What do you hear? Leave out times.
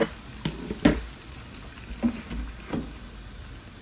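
Hot oil frying a sfenj with a low sizzle, broken by a handful of short knocks and clatters at the stove.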